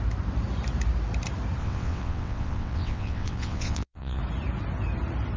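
Rebola V2 balisong being flipped, its handles giving light, sharp clicks several times, over a steady low rumble of distant traffic and a thin, steady high-pitched whine. The sound drops out for an instant about four seconds in.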